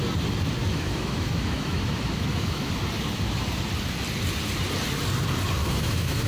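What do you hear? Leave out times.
Street traffic on a wet road.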